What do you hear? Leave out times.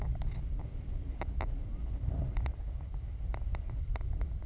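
Steady low rumble of wind and boat motion buffeting the microphone, with many irregular sharp ticks and small splashes of water.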